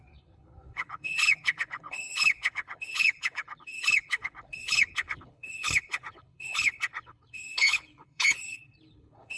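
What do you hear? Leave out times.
Grey francolin calling.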